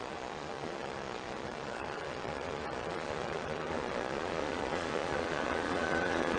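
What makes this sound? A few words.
subway train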